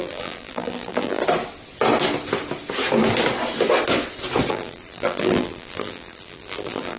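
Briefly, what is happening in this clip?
Plastic food tubs handled on a granite countertop: irregular knocks as they are set down and shifted, with rubbing and rustling as their insides are wiped with olive oil on a cloth.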